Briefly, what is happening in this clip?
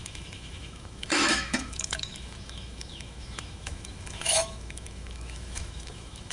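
Steel kitchen utensils being handled: a steel tumbler and pots clinking and knocking against each other and the counter, a string of irregular sharp clinks, some with a brief metallic ring.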